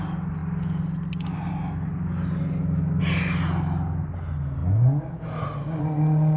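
A motor vehicle engine running steadily, loud against the surroundings; about five seconds in its pitch drops and climbs again before holding steady. A sharp click sounds about a second in.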